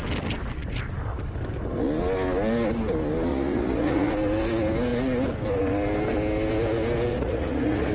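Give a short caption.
Dirt bike engine running hard at speed, its pitch dropping and climbing back up several times as the throttle is rolled off and opened again. A heavy rumble of wind on the microphone lies under it.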